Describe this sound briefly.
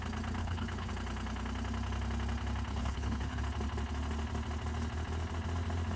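Compound-turbocharged 12-valve Cummins inline-six diesel running just after its first start.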